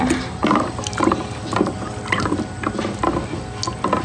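Wax taper candles knocking against each other and the plastic tub as they are set into hot water: a series of light clicks and knocks, about two a second.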